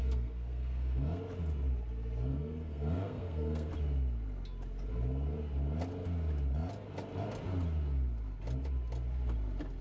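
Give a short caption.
An off-road 4x4's engine revving up and down over and over.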